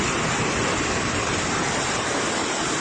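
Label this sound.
stream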